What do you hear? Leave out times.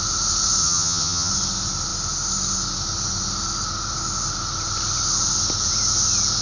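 Chorus of insects: a continuous high buzzing that rises and falls in level, over a steady lower drone.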